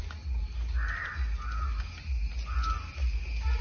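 Three short, harsh bird calls, the first about a second in and the others near the middle, over a steady low rumble.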